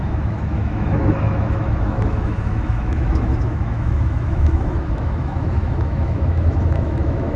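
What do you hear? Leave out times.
A car driving along a road.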